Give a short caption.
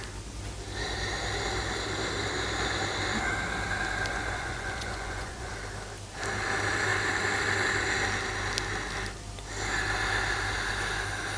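A person's slow, faint breathing while holding a yoga pose.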